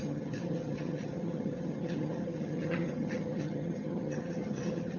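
Steady hum of a microwave oven running, with a few faint knife taps on a wooden chopping board as a pepper is trimmed.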